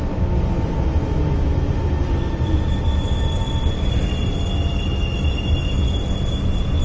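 Kawasaki Heavy Industries C151 metro train heard from inside the car while running: a steady rumble of wheels on rail. Thin high-pitched squealing tones join about two seconds in and again about four seconds in.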